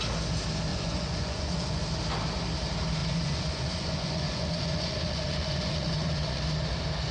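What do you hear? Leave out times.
Freight train of autorack and box cars rolling past, a steady rumble of steel wheels on rail with a few sharp knocks.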